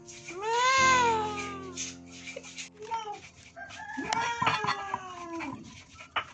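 Domestic cat meowing: one long, loud meow rising and then falling about half a second in, followed by several shorter calls.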